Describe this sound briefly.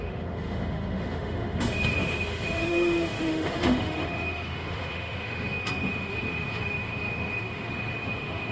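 Inside a Mercedes-Benz O345 Conecto city bus with a Voith automatic gearbox.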